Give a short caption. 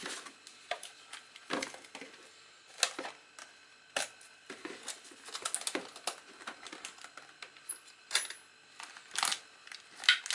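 Unboxing handling noise: a cardboard box and an aluminium tool case being moved and opened, with plastic wrap rustling and small clicks and rattles of the case and its loose parts. The sounds are irregular.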